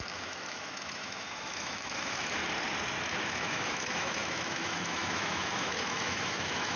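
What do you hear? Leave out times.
Two welding arcs burning at once on a steel beam.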